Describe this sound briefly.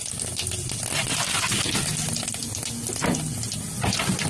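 Cumin and fennel seeds spluttering in hot oil in a kadai for a tempering.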